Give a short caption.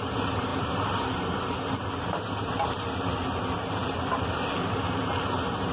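Steady buzzing hiss from a squid-ink stir-fry of squid, chicken, cabbage and shirataki being cooked and stirred in a frying pan. A few sharp clicks from the wooden chopsticks knocking against the pan.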